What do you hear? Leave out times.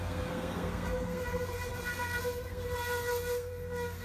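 Amtrak Surfliner's EMD F59PHI diesel locomotive running beside the platform with a steady low drone as the train pulls out.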